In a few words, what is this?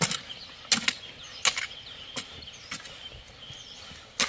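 chopping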